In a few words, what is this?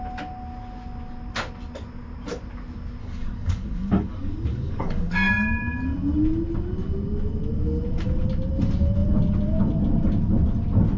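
tram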